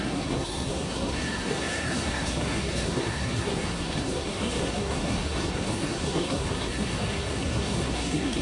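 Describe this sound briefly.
Loaded coal hopper cars of a freight train rolling past with a steady rumble of wheels on rail. High-pitched wheel squeal comes and goes several times.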